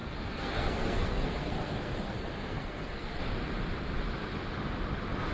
南迴公路, Duoliang, Taimali Township - Morning on the coast
Beside the road, Traffic sound, early morning, Chicken roar, birds sound, Sound of the waves
Binaural recordings, Sony PCM D100+ Soundman OKM II